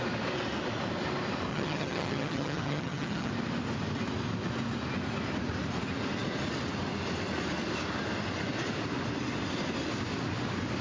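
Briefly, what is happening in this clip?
Double-stack intermodal train's loaded well cars rolling past: a steady, loud rumble of steel wheels on the rails with a continuous clickety-clack.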